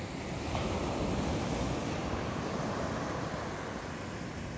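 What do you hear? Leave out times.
Rough, storm-churned sea surf after a typhoon, waves breaking and washing up a sandy beach.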